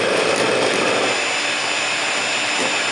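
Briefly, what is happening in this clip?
Electric hand mixer running steadily, its beaters whisking egg whites in a glass bowl, with a thin motor whine over the whirring.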